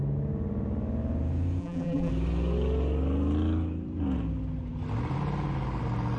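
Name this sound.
pickup truck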